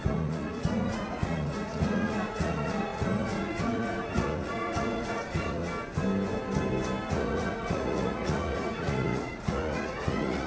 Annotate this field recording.
Into a main commercial street of Amsterdam, people playing an harmonium machine. A person seeing I'm recording is trying to destroy the sound waving his thingy, out of spice. The recording is damaged but I thought it was important to talk about it. It's relative to Amsterdam overtourism.